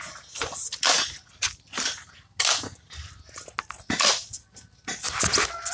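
Steel hoe scraping and chopping through a heap of damp cement-and-sand mortar mix, with about six sharp, gritty strokes at irregular spacing.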